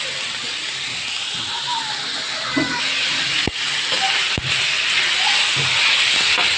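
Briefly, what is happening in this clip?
Chopped pork sizzling as it fries in a wok, with a steady hiss. A metal spatula stirs it, scraping and clicking against the pan.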